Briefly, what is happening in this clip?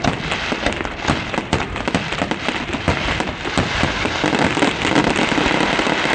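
Aerial fireworks bursting in a rapid, continuous barrage.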